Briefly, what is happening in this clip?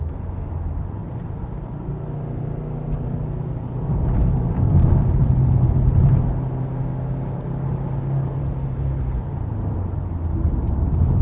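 In-cabin sound of a Subaru WRX driving, its turbocharged flat-four engine running over tyre and road noise.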